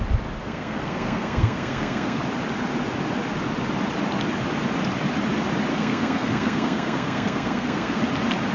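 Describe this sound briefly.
Steady rush of water falling and cascading over rocks at a mountain waterfall.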